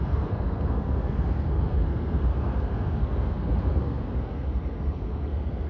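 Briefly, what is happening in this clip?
Steady low rumble of a Shinkansen bullet train running at speed, heard from inside the passenger cabin.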